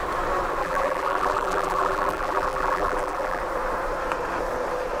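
Riding noise on a fat-tyre electric bike: a steady rush of tyre and wind noise, with a faint constant hum underneath.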